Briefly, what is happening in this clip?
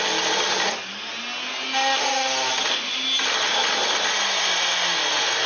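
Dremel rotary tool running with a small cutting disc grinding against a tiny aluminium wheel spun on a nail, turning it round.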